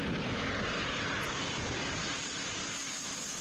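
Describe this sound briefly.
F-15 fighter's twin F100 turbofan engines on landing approach.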